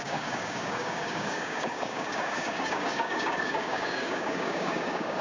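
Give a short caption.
Great Western Railway steam locomotive hauling a train of coaches, approaching and passing close by with a steady rhythmic beat.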